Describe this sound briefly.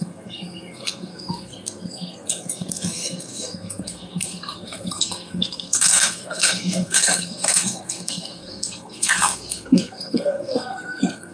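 Close eating sounds: a person chewing and smacking her lips while eating with her fingers, making scattered irregular wet clicks and smacks.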